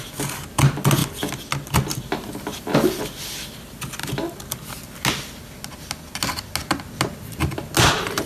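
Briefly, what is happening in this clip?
HP laptop's plastic case clips clicking and snapping as a plastic opening tool pries along the seam, in irregular sharp clicks.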